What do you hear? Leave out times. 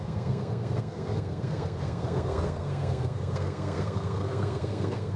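Several minivan engines running at once in a demolition derby, revving up and down as the vans manoeuvre.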